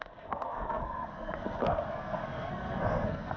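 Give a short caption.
Seawater splashing and sloshing close to the microphone as a surfboard is paddled through small surf, with wind buffeting the microphone and a few sharper splashes.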